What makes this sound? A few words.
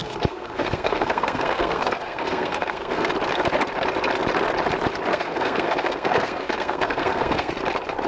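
bicycle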